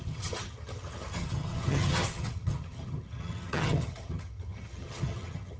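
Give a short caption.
A series of irregular knocks and bangs of old wooden furniture being handled and broken up.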